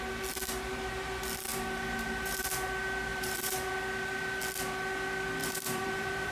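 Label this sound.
MIG welder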